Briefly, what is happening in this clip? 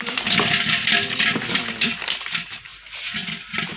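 Live, freshly caught fish flapping and slapping wetly against a plastic tub.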